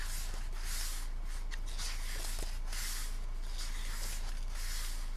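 Pages of an album photobook being flipped by hand, a soft papery swish every half second to a second, over a steady low hum.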